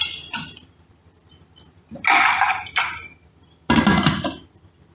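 Stainless-steel pressure cooker and lid being handled: a few light clicks, then sharp metal clanks with a short ring, the loudest about two seconds in and a cluster near the end.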